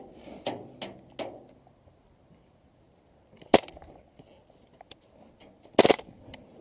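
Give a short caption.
Airsoft gun firing single shots.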